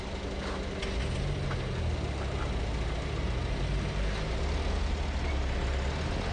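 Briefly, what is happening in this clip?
Steady engine and tyre noise of a car driving on city streets.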